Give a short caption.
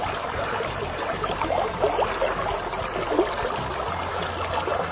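Small river's current flowing and rippling steadily close by, with a few faint clicks.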